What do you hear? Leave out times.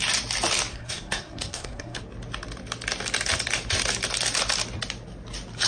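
Small plastic baggies of diamond-painting drills crinkled and cut open, and the resin drills tipped into small plastic storage containers: rustling with many short, sharp clicks.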